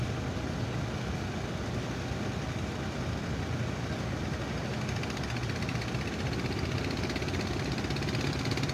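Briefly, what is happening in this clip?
Steady low drone of a cargo ship's engine underway.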